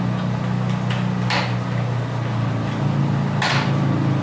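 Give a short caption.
Power Magic Mag Plus magnetic-resistance spin bike being pedalled: a steady low whir from its flywheel and drivetrain.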